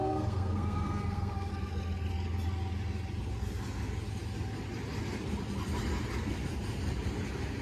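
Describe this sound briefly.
Union Pacific freight locomotive's horn sounding the grade-crossing signal: two long blasts, a short one and a final long one.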